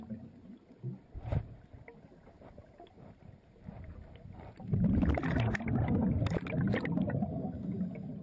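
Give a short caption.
Scuba diver's regulator exhaust bubbles, heard underwater.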